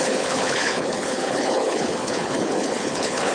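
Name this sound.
boat at sea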